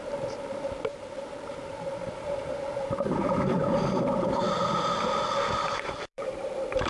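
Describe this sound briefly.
Scuba regulator breathing heard underwater.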